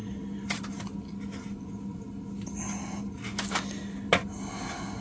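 Light clicks and taps of small handling while a drop of electrolyte is taken from a battery cell for a density check, with a sharper click about four seconds in, over a steady low hum.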